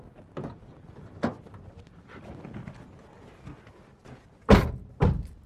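A few light knocks and steps, then a car door slammed shut with a loud, solid thunk near the end, followed by a second, softer thump.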